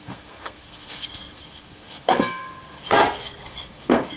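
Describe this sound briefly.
A bare, sandblasted cast iron pan and its lid being handled on a table: metal clinks and knocks, some with a short ring, and several long rubbing and scraping sounds of iron against the table and against each other.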